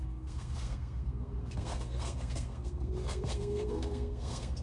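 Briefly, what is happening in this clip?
Rustling and scattered light clicks of a microphone and its small plastic accessories being handled, over a steady low hum.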